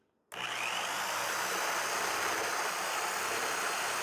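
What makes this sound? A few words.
jigsaw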